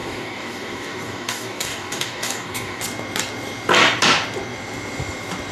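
A deck of tarot cards being shuffled by hand, with soft card clicks and two sharp slaps of the cards close together about three and a half seconds in.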